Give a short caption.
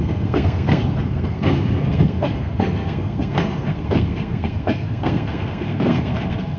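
Freight wagons' steel wheels clicking over rail joints in a steady clickety-clack as the train rolls past.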